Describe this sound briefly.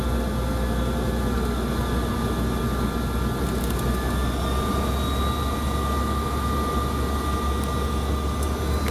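Cabin noise of a CRJ-700 in flight: a steady low rumble with the whine of its rear-mounted General Electric CF34 turbofans, several whining tones sliding gently up and down a few times as the engine speed changes.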